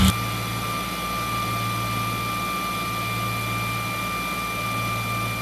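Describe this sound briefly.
3D printer hot end extruding nylon filament.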